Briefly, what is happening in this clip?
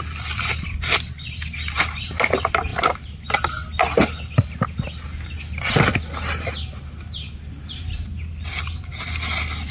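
Small splashes and drips of bait being tossed into a shallow pond.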